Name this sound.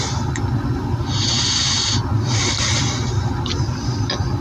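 breathing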